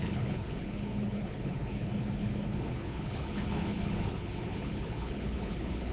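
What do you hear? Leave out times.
MTR M-Train running into a station platform and slowing to a stop, heard from inside the carriage. The steady rumble of the car carries a faint on-off whine from the traction motors.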